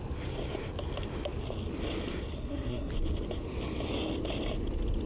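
Close handling noise from hands working in a landing net to unhook a small fish: rustling and small clicks over a low rumble on the microphone, with a short knock about three seconds in.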